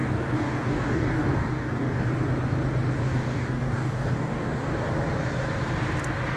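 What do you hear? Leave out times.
Diesel locomotive horn sounding two long blasts.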